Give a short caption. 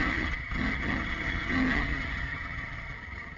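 Vehicle engine running while being driven on the road.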